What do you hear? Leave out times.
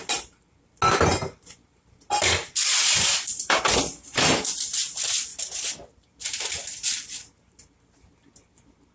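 Kitchenware clattering on an electric stovetop as measuring cups are cleared away and a parchment-lined baking sheet is set down.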